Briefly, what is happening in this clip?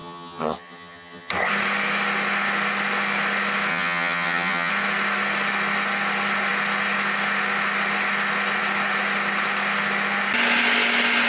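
Benchtop drill press running steadily, spinning a brass guard blank chucked on a bolt to be turned and polished.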